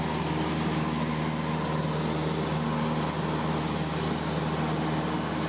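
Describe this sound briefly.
Light aircraft's engine and propeller droning steadily in flight, heard inside the cabin.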